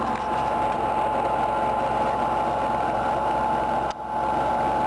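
A steady, engine-like mechanical drone with a constant whine running through it, dipping briefly about four seconds in.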